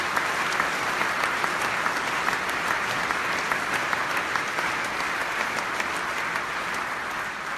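Large audience applauding steadily, the clapping dying away at the very end.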